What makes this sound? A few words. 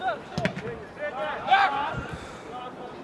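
voices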